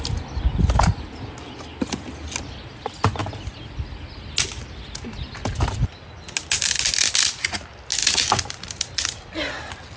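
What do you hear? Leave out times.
Irregular sharp clicks and knocks.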